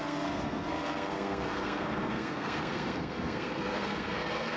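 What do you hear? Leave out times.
Gyroplane flying overhead: its engine and propeller make a steady drone with a buzzing tone, the pitch sliding gently up and down as it banks and passes.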